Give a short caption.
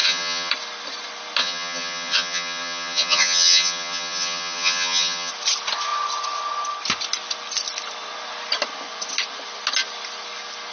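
Kitchen knife chopping bell peppers on a plastic cutting board: sharp knocks of the blade striking the board, a dozen or more at uneven intervals, with a couple of short stretches of scraping and handling between them.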